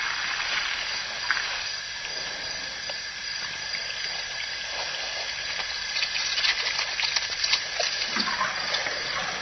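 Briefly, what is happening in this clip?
Elephants drinking at a waterhole: water sloshing and dribbling as they draw it up in their trunks.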